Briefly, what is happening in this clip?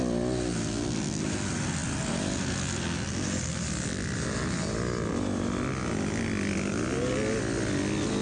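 Honda CRF250R motocross bike's single-cylinder four-stroke engine being ridden hard, its pitch rising and falling over and over with the throttle and gear changes.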